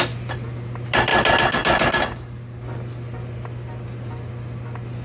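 Two single sharp clicks, then a quick, even run of about ten ratchet-like clicks lasting about a second, over a steady low hum.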